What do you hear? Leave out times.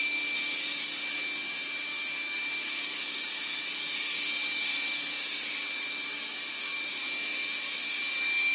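Dreametech D10 Plus robot vacuum running over a rug, its suction motor giving a steady rushing noise with a constant high-pitched whine on top, while it picks up hair and sand debris.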